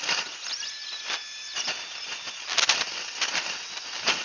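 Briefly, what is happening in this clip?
Irregular short clicks and crackles over a faint outdoor background hiss.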